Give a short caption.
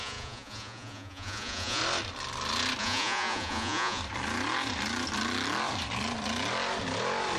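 Formula Offroad buggy's engine revving hard in repeated surges as it climbs a steep dirt hill. Its pitch rises and falls again and again.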